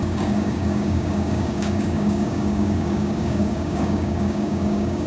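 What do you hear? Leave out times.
Steady mechanical hum of industrial laundry machinery running, with several constant low tones. A few sharp clicks stand out over it.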